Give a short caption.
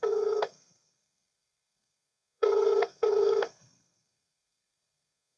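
A telephone ringing in a double-ring cadence.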